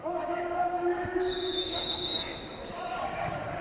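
Referee's whistle blown once for about a second and a half, signalling a futsal free kick, over a long held shout from spectators in a sports hall. A single ball thud comes about a second in.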